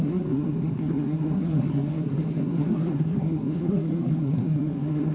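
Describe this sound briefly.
Cabin noise of a Boeing 777-300ER taking off: its GE90 turbofans at takeoff power and the rushing air, heard as a loud, steady, deep rush that carries on unchanged through the takeoff roll and liftoff into the climb.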